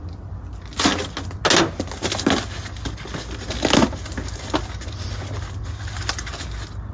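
A small cardboard box being slit open with a knife and its flaps pulled apart: several sharp cardboard scrapes and rips in the first half, the loudest about one and a half seconds in, then quieter rustling.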